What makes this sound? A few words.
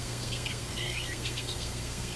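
bird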